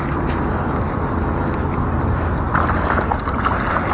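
A hooked largemouth bass splashing at the surface near the bank. There are a few short splashes, the loudest cluster near the end, over a steady low rumble.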